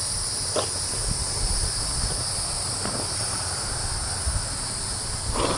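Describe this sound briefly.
Steady high-pitched drone of insects in a grass pasture.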